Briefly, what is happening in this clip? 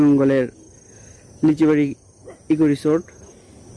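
A man speaking in short bursts, the loudest sound. Behind him, a steady high-pitched trill of insects runs without a break.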